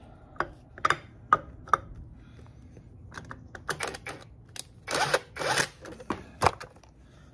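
Metal clicks and clinks of hand work on an engine: tools and fittings tapping against the manifold area as a bolt is fitted, in irregular single ticks, then two short rasping bursts a little past the middle, the loudest sounds, and one more click.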